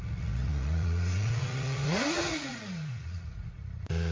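2021 Suzuki Hayabusa's inline-four revved on the throttle through an aftermarket slip-on exhaust. The revs climb gently, then a sharp blip about two seconds in falls back toward idle. Near the end the sound cuts abruptly to a different bike idling steadily.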